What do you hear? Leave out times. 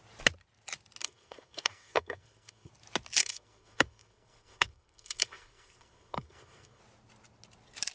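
Split firewood knocking and clattering as the pieces are laid into a metal fire pit, a string of sharp wooden knocks.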